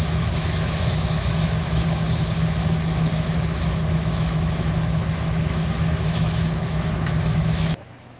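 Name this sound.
hum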